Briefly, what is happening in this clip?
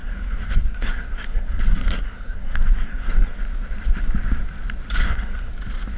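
Muffled low buffeting and rustling as a snowboarder shifts and struggles on his back in deep snow, picked up by a body-mounted GoPro, with scattered short knocks and crunches.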